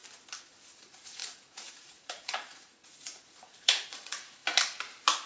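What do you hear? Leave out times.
Cling film crinkling and crackling in irregular bursts as it is stretched and wrapped tight around a thin clear plastic tub.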